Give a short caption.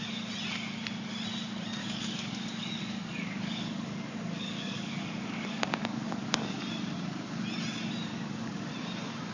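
Infant long-tailed macaque giving a long series of short, high squeaky cries, each dropping in pitch, over a steady low hum, with a few sharp clicks.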